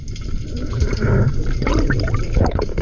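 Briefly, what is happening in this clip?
Water gurgling and bubbling.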